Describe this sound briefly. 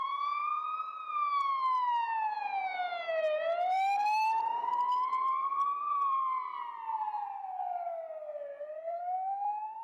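Ambulance siren in slow wail.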